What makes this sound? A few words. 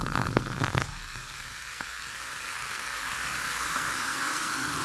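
hiss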